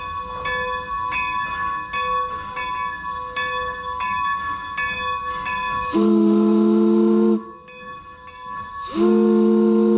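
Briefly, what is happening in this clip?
Nevada Northern Railway No. 40, a 1910 Baldwin 4-6-0 steam locomotive, running with steam hissing.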